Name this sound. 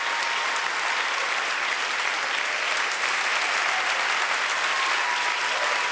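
audience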